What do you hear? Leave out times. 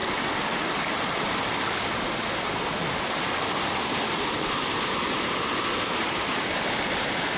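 Water rushing and pouring over the limestone ledges of a cascading waterfall, close by and loud.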